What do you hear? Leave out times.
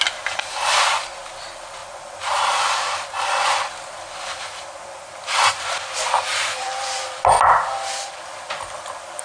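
Tableware handled on a wooden board: a few light clicks and short rustling sounds.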